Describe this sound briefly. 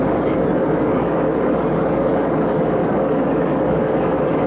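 Steady airliner cabin noise at altitude, heard inside the cabin: a constant rush of airflow and jet engine drone with a steady hum, unchanging throughout.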